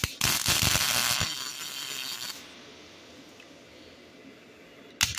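Electric arc welder tack-welding a steel strut joint: a few sharp crackles, then a loud sputtering, hissing arc for about a second that fades off. The arc strikes again near the end.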